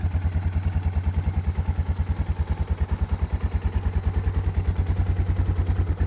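Suzuki DR650's air/oil-cooled single-cylinder four-stroke engine idling steadily as it warms up after a cold start, an even beat of about a dozen exhaust pulses a second.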